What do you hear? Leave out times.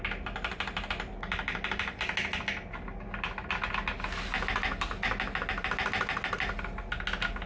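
Fast typing on a KBD75v2 mechanical keyboard fitted with lubed Cream linear switches: a rapid run of keystrokes with a few brief pauses.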